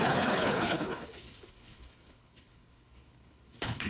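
Studio audience laughter for about the first second, dying away to quiet. Then, near the end, a single sharp clack as a pool shot is struck.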